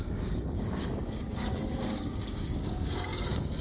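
Small aerobatic plane's engine running steadily as it flies a smoke-trailing manoeuvre, with its pitch shifting a little in the middle.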